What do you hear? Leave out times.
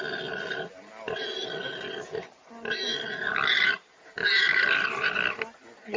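Warthog squealing in distress in a run of drawn-out cries with short breaks between them, as it is caught by the throat by a leopard.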